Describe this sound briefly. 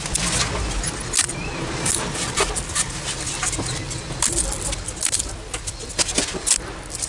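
Masking tape being pulled off its roll and pressed down along a primed motorcycle fuel tank: an irregular string of sharp crackles and clicks.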